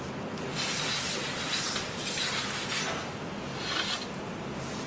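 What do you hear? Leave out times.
Metal pizza peel scraping and rubbing on the floor of a wood-fired oven as the pizza is turned and drawn out, in short irregular rasps over a steady rushing noise.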